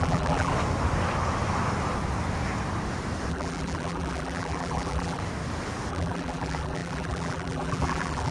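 Wind buffeting the microphone of a crashed drone's camera lying in grass: a steady rushing noise with a low rumble, easing slightly.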